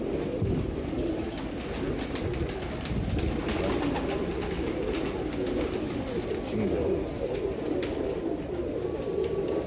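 Many domestic pigeons cooing at once, an overlapping, continuous chorus of low calls.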